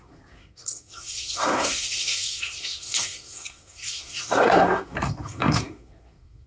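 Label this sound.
water pouring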